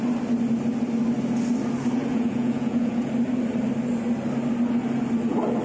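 A steady, loud machine hum with a constant low tone that does not change, over a dense wash of noise.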